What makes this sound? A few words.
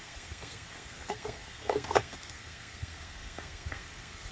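handling noise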